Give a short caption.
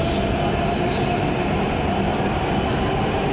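Hokuriku Shinkansen E7/W7-series train pulling out of the station and accelerating past.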